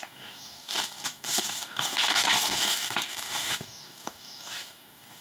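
Clear plastic sleeve of banknotes crinkling and rustling as it is slid out of a paper envelope and laid down, on and off for about three seconds, then a few light taps.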